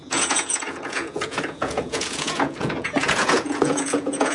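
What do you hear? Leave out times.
Mesh-screened wooden door and its latch being handled and opened: a long run of rapid rattling and clicking.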